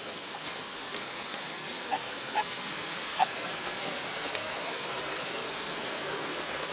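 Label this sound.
waterfall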